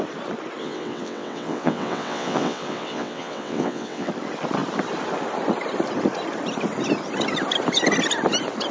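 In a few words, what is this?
wind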